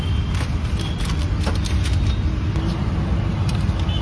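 Aluminium foil takeaway trays and banana leaf being handled, giving short crackles and clicks several times, over a loud steady low rumble.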